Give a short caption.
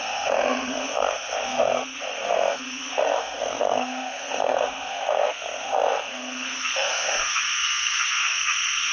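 Narrow-mouthed frogs (Thai 'ung') calling in a pond.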